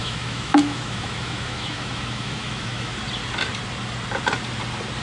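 An emptied plastic motor-oil bottle set down on concrete, giving one sharp knock about half a second in. A few faint clicks of handling follow, over a faint steady hum.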